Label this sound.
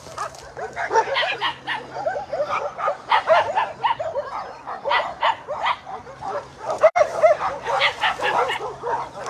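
dog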